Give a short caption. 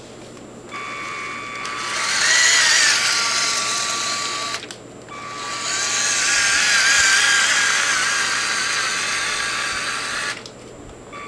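Small electric motors and plastic gearing of a motorized LEGO truck whining.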